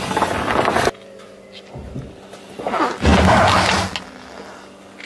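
A car tyre rolling over a pile of candy-coated chocolates, crunching them for about a second and a half before the sound cuts off. Then, about two and a half seconds in, a tyre rolls onto a plastic toy football and squashes it, a rough rumbling, crackling noise lasting just over a second.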